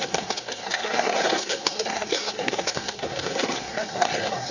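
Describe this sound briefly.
Two Beyblade Burst Cho-Z tops spinning in a plastic stadium: a continuous rattling whir of their tips on the stadium floor, broken by many sharp clicks and knocks as they strike each other and the walls.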